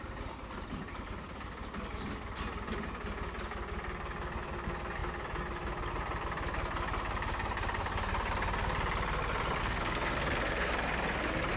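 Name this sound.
tractor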